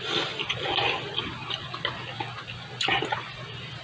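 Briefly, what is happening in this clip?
A person chewing a mouthful of ham and bread, with wet mouth clicks and lip smacks at uneven intervals over a low steady hum.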